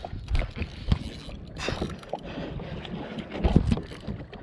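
Choppy water sloshing around a plastic kayak with wind buffeting the microphone, broken by scattered short knocks.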